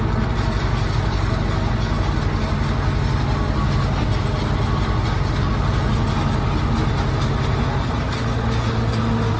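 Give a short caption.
Tractor engines running steadily under load while a tractor-mounted forage harvester cuts and chops standing corn for silage: a continuous mechanical drone whose low note shifts slightly a couple of times.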